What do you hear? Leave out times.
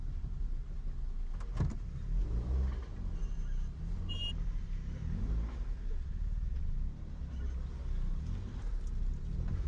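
Car driving on a narrow road, heard from inside the cabin: steady low engine and road rumble.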